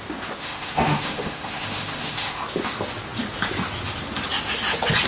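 Shih Tzu puppies play-fighting with an adult dog: small whimpers among scuffling and light clicks of paws and claws on a laminate floor.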